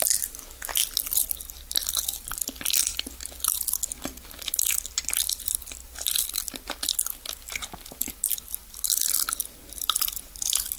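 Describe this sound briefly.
Close-miked chewing of crunchy sweets: an irregular run of sharp crunches.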